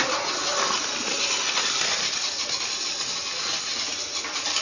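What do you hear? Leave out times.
A battery-powered Plarail toy train running on plastic track.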